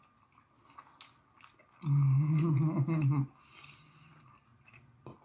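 Close-up chewing of a beef birria taco, with soft wet clicks of the mouth. About two seconds in, a loud closed-mouth 'mmm' hum of enjoyment, held for about a second and a half.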